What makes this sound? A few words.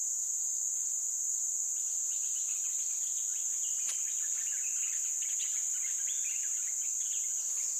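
insects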